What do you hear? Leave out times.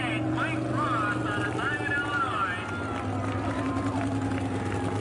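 Modified race cars' engines running in a steady drone, with a man's voice talking over it at times.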